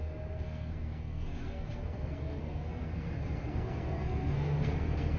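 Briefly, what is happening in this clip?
Scania L94UA bus heard from inside while under way: a steady low engine drone with whines that rise in pitch as it pulls away and changes gear.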